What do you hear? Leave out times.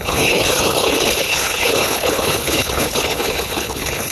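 A twin brushed-motor 4x4 RC truck (Laegendary Legend) driving over loose dirt and gravel.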